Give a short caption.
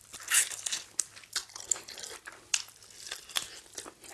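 Close-miked eating: chewing and biting on hard chicken, with fingers pulling the meat apart, heard as many short, irregular clicks and crackles.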